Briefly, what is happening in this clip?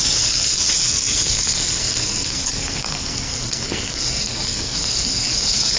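Steady rain hiss.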